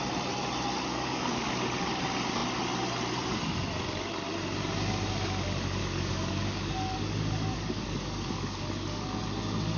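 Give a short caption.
Kubota M6040SU tractor's four-cylinder diesel engine running under load while it pulls a rotary tiller through the mud of a flooded rice field. The engine note rises and falls unevenly as it works.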